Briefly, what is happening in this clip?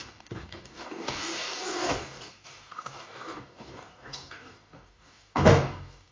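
Unpacking from a cardboard box.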